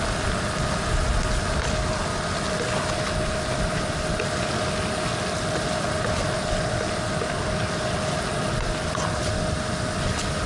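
Small fan-assisted camp wood stove running, its blower giving a constant whine over a steady rush of noise, with scattered light clicks and ticks.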